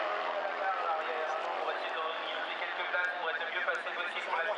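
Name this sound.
racing car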